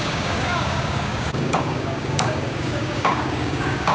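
Busy street-market ambience: a steady background hubbub with a low hum, broken by a few short sharp knocks or clatters about a second apart.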